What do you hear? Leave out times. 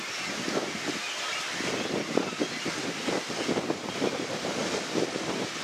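Wind buffeting the microphone in uneven gusts.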